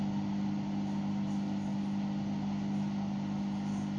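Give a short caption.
Hoover H-Wash 300 Plus inverter washing machine running with a steady motor hum.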